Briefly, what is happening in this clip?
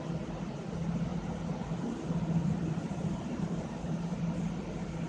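Steady low mechanical hum with a droning low tone that wavers a little in strength, from a running motor or machine.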